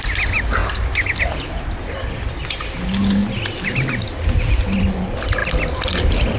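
Domestic ducks and ducklings calling: high, short peeps in quick twos and threes, and a couple of low, soft calls midway.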